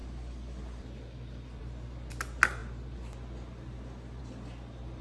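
Steady low room hum with one sharp click about two and a half seconds in.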